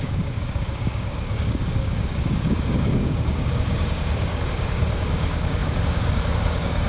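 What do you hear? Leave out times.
Several vintage tractor engines running at low speed, getting steadily louder as the tractors approach and drive through a shallow ford.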